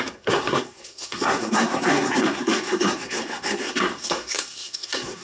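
A hand burnishing tool rubbing a rub-on decor transfer onto a painted wooden board, a run of quick, irregular scratchy strokes that grow fainter near the end. The rubbing is pressing the image off its backing sheet onto the wood.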